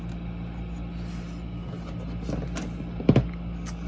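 A desk lamp's shade and housing being handled: a steady low hum with a few faint ticks, then one sharp click a little over three seconds in.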